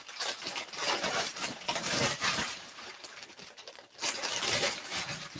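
Paper rattling and crinkling, faint and in uneven spurts, with a short lull about two and a half seconds in.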